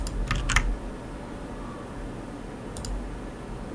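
Computer keyboard keystrokes: a few quick taps in the first second, then a single tap about three seconds in, as a number is typed into a form field.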